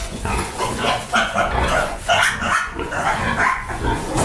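Piglets squealing and an agitated sow calling in short, repeated cries as the piglets are caught and lifted out of the pen.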